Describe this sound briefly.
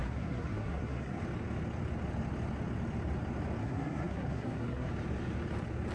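A steady, even mechanical hum, like an idling engine, at a constant level with no distinct events.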